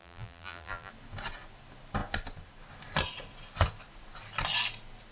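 Hands handling a thin photo-etched metal fret and its card backing: a few faint light clicks and rustles, with a short rustle a little before the five-second mark.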